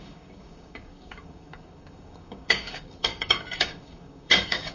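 A perforated metal skimmer clinking against a stainless steel soup pot and a plate as meat and vegetables are lifted out: faint light taps at first, a quick run of sharp clinks a little past halfway, and one louder clink near the end.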